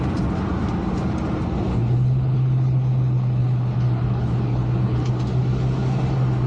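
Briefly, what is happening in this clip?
Car engine running under way, heard from inside the cabin.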